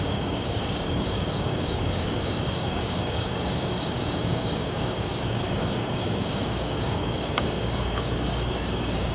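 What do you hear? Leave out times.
Crickets chirping in a steady, continuous high trill, over low background noise.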